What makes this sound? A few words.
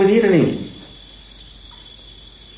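crickets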